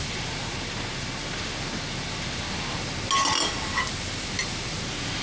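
A metal spoon clinks against a glass bowl several times in quick succession about three seconds in, followed by two lighter taps; otherwise quiet room tone.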